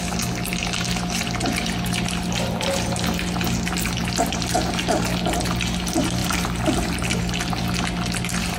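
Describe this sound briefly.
A litter of 3.5-week-old golden retriever puppies lapping and slurping soft wet food from a shallow steel pan, a dense run of small wet clicks and smacks, over a low steady hum.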